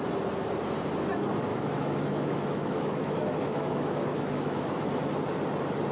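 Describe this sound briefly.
Engines of a harbour cruise boat running steadily under way, heard from on board over a steady hiss of water and air. The engine note shifts several times.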